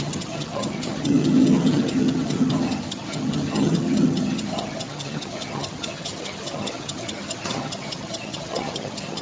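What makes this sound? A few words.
clock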